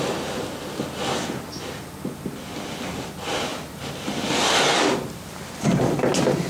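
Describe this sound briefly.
Wooden blocks rubbing and sliding against a plywood panel while a line is scribed along a block in pencil.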